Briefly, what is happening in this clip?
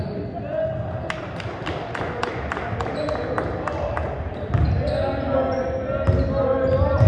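A basketball bouncing on a hardwood gym floor during play, with players and spectators calling out and shouting in the echoing hall.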